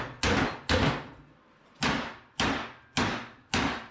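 Repeated hammer blows on the steel of an old, rust-seized arbor press, each hit ringing briefly as a stuck part is driven loose. There are about seven blows at roughly two a second, with a short pause after the first three.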